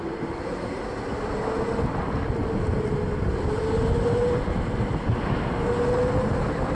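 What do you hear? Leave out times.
Electric rental go-kart running at speed. The high whine of its motor rises and falls with the throttle through the corners, over a steady rumble from the kart on the concrete track.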